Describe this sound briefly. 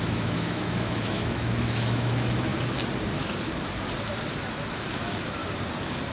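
Steady city traffic noise.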